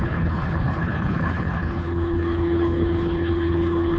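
Outboard motor pushing a small aluminium boat along at speed, a steady drone with water rushing past the hull. A steady higher hum joins about two seconds in.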